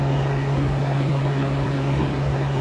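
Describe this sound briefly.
A 35 hp TYM diesel loader tractor driving in high range on its hydrostatic transmission, the engine running steadily with a constant pitch.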